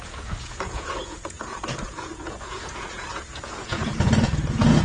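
A metal ladle stirring and tapping softly in a large aluminium pot of broth. About four seconds in, a much louder small engine starts running with a low, steady, pulsing drone.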